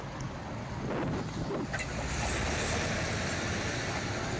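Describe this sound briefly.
Double-decker bus driving past close by over a steady low traffic rumble.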